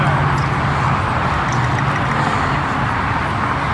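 Outdoor ambience of indistinct voices chatting in the background, over a steady low hum that fades out about two and a half seconds in.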